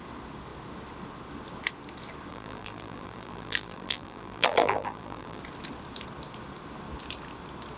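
Small handling sounds of tools and parts on a workbench: scattered light clicks and taps, with a brief crinkly rustle about four and a half seconds in.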